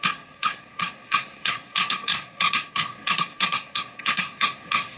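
Light, fairly regular clicks, about three a second: metal wires and a plated part tapping the side of a glass Pyrex measuring cup as they are moved around in an acid stripping bath.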